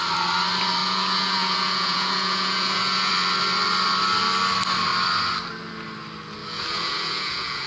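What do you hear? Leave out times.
Ski-Doo Mach Z 1000 SDI snowmobile's two-stroke engine running steadily at speed.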